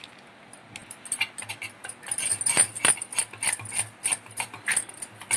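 A spoon beating chocolate cake batter in a stainless steel bowl: quick strokes that clink and scrape against the metal, starting about one and a half seconds in.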